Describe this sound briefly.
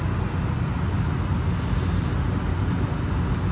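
Steady low rumble of room background noise, with a few faint light clicks as the camera and its lens guard are handled.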